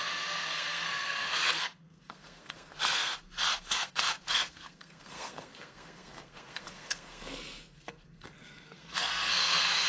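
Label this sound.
drill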